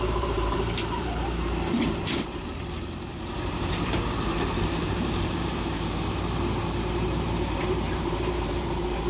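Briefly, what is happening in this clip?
Diesel engines of a JCB 3DX backhoe loader and a farm tractor running steadily, the engine note shifting in steps as the backhoe digs and loads soil into the trailer.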